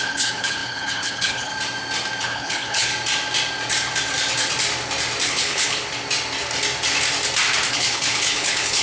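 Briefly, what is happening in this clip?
Tee bar roll forming machine running: a steady whine under rapid, continuous clicking of the machinery as the metal strip feeds through.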